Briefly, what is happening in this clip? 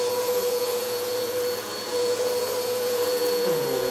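Bissell PowerForce Helix Turbo upright vacuum cleaner running over low-pile carpet, its motor giving a steady high whine as it is pushed back and forth.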